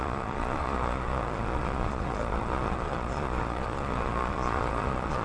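Steady low rumble of traffic and engine noise, heard from inside a stopped car.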